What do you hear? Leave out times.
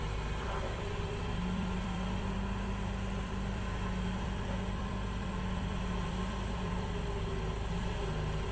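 Komatsu PC2000 hydraulic mining excavator's V12 diesel engine running steadily under a constant low rumble.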